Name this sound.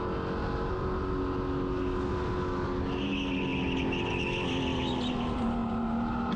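go-kart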